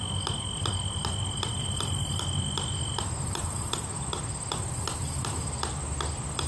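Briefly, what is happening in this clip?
Golf ball bouncing on the steel head of an 8-pound sledgehammer.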